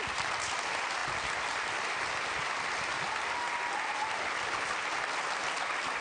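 A large audience clapping, a steady applause that starts sharply right after the talk ends.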